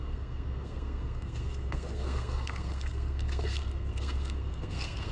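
Wooden spatula scraping and tapping against a metal pot as it stirs a thick meat gravy, a few scattered clicks, over a steady low rumble.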